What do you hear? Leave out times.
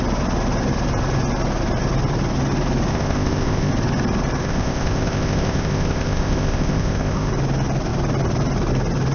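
Helicopter turbine and rotor running steadily on the ground, heard from inside the cabin.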